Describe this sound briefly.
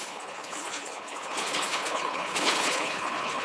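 Cabin noise of a 2002 Blue Bird CS transit bus with a Cummins ISC diesel and Allison B400R automatic.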